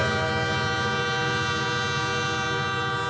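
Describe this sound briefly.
Train sound.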